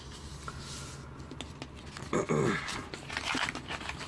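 A short falling voiced sound, like a murmured 'hmm' or sigh, about two and a half seconds in, followed by a brief rustle. Otherwise faint room tone.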